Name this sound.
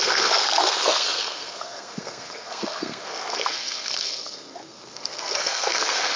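sea waves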